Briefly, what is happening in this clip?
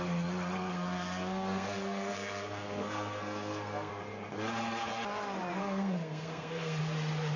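Competition car engines revving hard on a hillclimb, the pitch climbing through the gears and dropping off for corners again and again. A Peugeot 208 rally car comes first.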